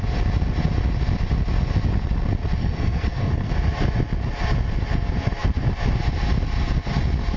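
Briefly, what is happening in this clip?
Kawasaki Ninja 400's parallel-twin engine droning at a steady cruise, mostly buried under heavy wind rumble on the microphone and tyre noise from the road.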